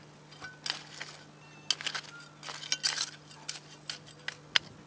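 Metal hand trowel scraping and clinking through stony soil in a string of irregular short scrapes and clicks, as earth is worked back around a transplanted seedling.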